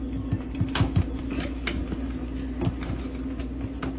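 Wire whisk stirring sauce in a bowl, giving light irregular clicks and taps against the bowl, over a steady low hum.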